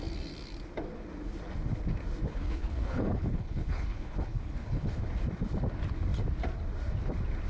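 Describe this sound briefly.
Wind buffeting the microphone of a Cannondale Topstone gravel bike rolling along a dirt trail, with steady tyre rumble and frequent small knocks and rattles from the bike over bumps.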